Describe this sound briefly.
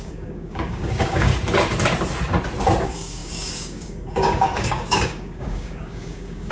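Rummaging in a low kitchen cupboard: scattered knocks and clatter of cookware being moved.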